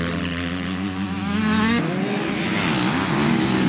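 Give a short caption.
Several dirt bikes racing, their engines revving up and dropping back over and over through gear changes as the bikes pass.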